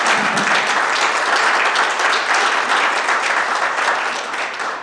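A group of people clapping their hands in applause, steady and loud, dying away near the end.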